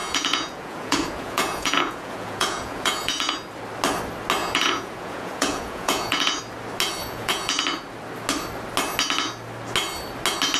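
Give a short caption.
Blacksmith's hand hammer striking a red-hot 1/4 by 1 inch mild steel bar on an anvil, forging a hinge strap.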